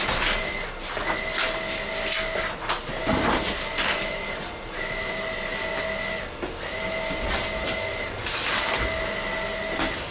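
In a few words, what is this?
printer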